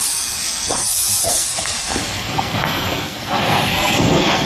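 Harbor Freight air spray gun hissing as it sprays primer, stronger in the second half.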